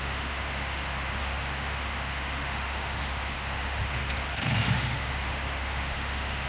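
Steady low outdoor rumble and hiss, with one brief, louder burst of noise about four and a half seconds in.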